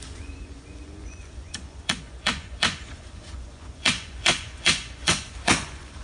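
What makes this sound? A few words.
wood chopping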